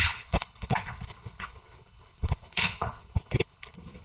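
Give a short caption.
Rolling pin rolling out chapati dough on a countertop: irregular knocks and clicks as the pin is pressed, rolled and set down on the counter, with a few sharper knocks spread through.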